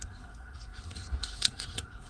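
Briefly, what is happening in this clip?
Chalk line reel being wound in: light, irregular clicks and rattles.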